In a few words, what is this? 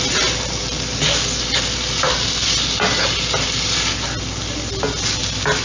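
frying food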